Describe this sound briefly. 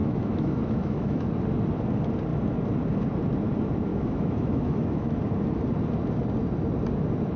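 Airbus A319 cabin noise on approach: a steady rush of airflow and jet engine hum heard from inside the cabin beside the wing-mounted engine, with a faint steady tone running through it.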